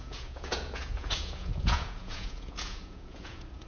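Footsteps walking at a steady pace, about two steps a second, with a heavier thump about two seconds in.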